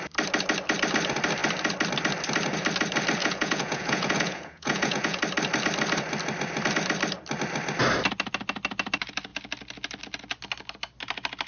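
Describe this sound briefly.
Fast typing on a pink Akko mechanical keyboard, a dense run of key clacks.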